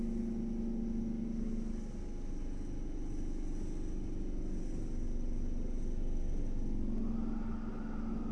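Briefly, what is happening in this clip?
Kawasaki C151 metro train running, heard from inside the passenger car: a steady rumble of wheels on rail with a steady hum from the train's drive.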